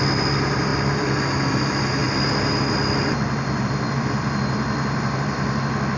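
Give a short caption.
Pindad excavator's diesel engine running steadily under load with a high whine that wavers slightly in pitch while it handles a pipe.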